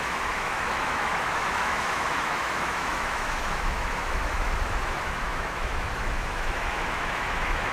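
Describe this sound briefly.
Steady hum of city traffic.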